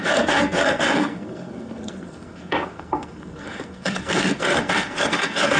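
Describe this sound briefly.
Diamond file rasping back and forth across ukulele fret wire, reshaping the rounded crown of frets that were filed flat on top.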